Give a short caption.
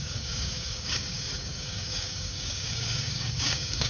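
Outdoor rural ambience: a steady high insect drone over a low wind rumble, with a few short rustles or crackles scattered through it.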